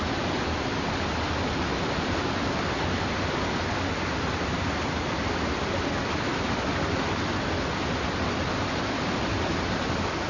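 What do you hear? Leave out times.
Mountain stream cascading over boulders in small waterfalls.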